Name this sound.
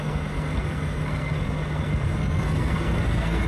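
skid steer engine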